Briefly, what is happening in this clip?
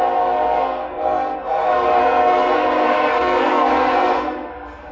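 Air horn of a BNSF GE ES44C4 diesel-electric locomotive sounded as the train approaches.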